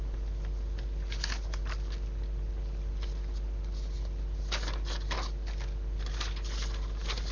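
Steady low electrical hum in the recording, with a few faint, soft rustles and clicks about one and a half seconds in and again in the second half.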